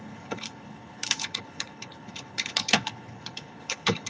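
Typing on a computer keyboard: keys clicking in quick, irregular runs, starting about half a second in.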